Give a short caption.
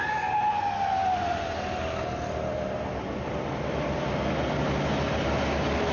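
Heavy diesel trucks driving past on a highway.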